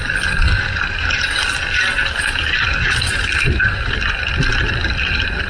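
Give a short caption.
Riding noise from a moving bicycle.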